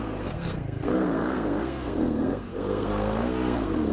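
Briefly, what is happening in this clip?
Yamaha WR250F's single-cylinder four-stroke engine being ridden along a rough dirt trail.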